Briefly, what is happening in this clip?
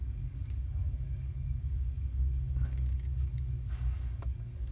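Steady low hum of room noise.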